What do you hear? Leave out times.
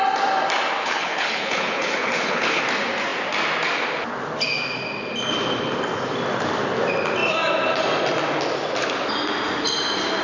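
Table tennis ball clicking back and forth off bats and table in doubles rallies, ringing in a large hall, with short high squeaks of sports shoes on the wooden floor between hits.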